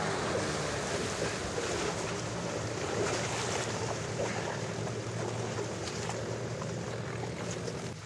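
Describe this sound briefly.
A 25 hp Mercury two-stroke outboard on a small three-point hydroplane running on the water.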